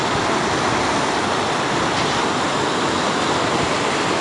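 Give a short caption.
Fast-flowing river rushing over rocks and rapids: a steady, even rush of water.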